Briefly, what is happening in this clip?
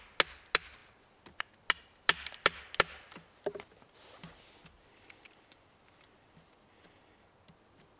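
Knife being batoned through dead wood: a wooden baton knocking on the spine of a fixed-blade knife to split the wood.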